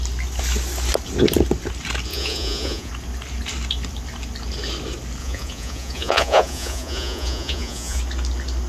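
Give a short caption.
Domestic cat lapping water from a stainless steel bowl: a faint, continuous run of small wet splashes and drips.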